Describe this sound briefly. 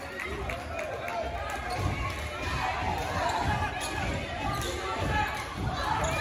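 A basketball dribbled on a hardwood gym floor in repeated thuds, with sneakers squeaking and spectators' voices carrying through a large, echoing gym.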